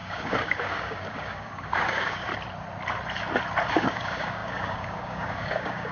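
Shallow muddy water splashing and sloshing as people wade and haul a fine-mesh net through it, with a louder burst of splashing a little past one and a half seconds in.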